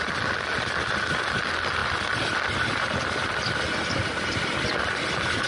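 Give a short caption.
Steady drone of a running motor vehicle, with a faint steady whine over it.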